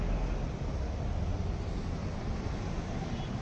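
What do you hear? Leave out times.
Busy city street ambience: a steady mix of road traffic noise with a heavy low rumble.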